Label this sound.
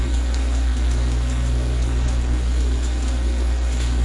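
computer mouse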